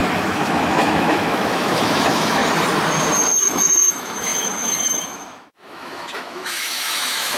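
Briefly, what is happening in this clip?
Tosaden streetcar rolling in on street track.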